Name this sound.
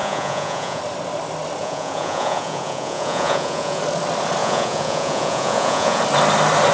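truck engine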